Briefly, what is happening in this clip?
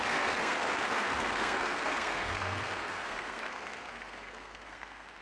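Audience applauding, the clapping gradually fading out.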